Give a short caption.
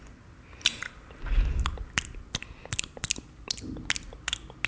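Close-miked wet mouth sounds of fingers being sucked and licked: a dense, irregular run of smacks, sucks and sharp clicking pops.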